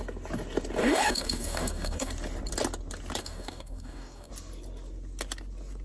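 Small items being handled inside a car cabin: a few sharp clicks and light rattles, with a short rising zip about half a second in, over a steady low rumble.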